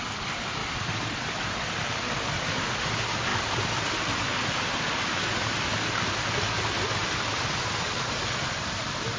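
Steady rush of running, falling water, like a small garden waterfall or cascade, swelling slightly toward the middle.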